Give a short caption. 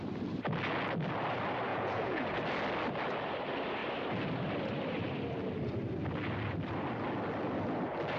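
Artillery barrage.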